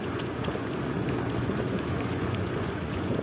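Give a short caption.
Rain and bicycle tyres on wet asphalt while riding: a steady hiss with scattered small ticks.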